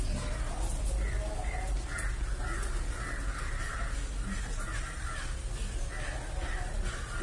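A crow cawing over and over, a long series of short harsh caws starting about a second in.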